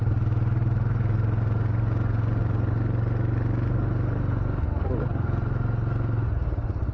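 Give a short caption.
Motorcycle engine running steadily while riding slowly, heard from on the bike.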